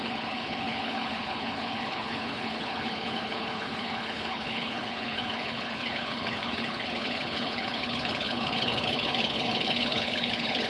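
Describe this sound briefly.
Chevy 350 MPI marine V8 started with the key.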